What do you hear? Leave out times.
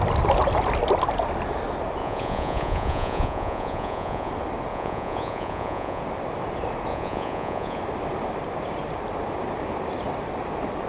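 Steady rushing of a rain-swollen, high-running creek flowing past.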